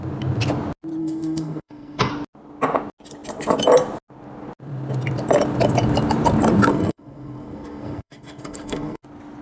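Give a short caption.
Glass mason jars and their lids being handled, with sharp clinks, taps and clicks of glass and metal, in a string of short separate clips, each with its own faint background hiss.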